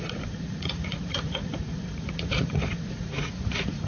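Irregular light clicks and taps of a small screwdriver driving a screw into a power supply's circuit board and plastic case, with the case handled and shifted on the bench.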